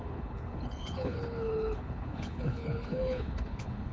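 A dog whining twice: a long, slightly falling whine about a second in, then a shorter one that rises at its end, over the low rumble of a vehicle interior.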